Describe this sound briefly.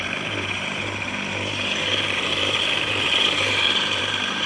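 Homemade corn sheller running: an electric motor hums steadily while dried corn cobs are pressed against its spinning stripping head.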